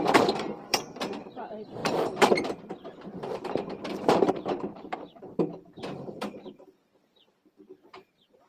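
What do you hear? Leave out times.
Cattle squeeze chute rattling and clanking as the bull inside moves and shoves against it.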